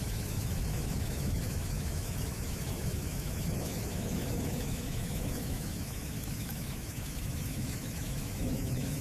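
Torrential thunderstorm rain pouring down: a dense, steady hiss with a continuous low rumble underneath.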